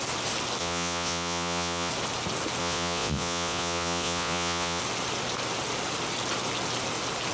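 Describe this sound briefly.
Steady rain.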